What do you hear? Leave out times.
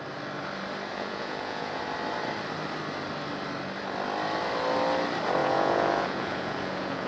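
Motorcycle engine running under way, heard from a camera mounted on the bike, over a steady rush of wind noise.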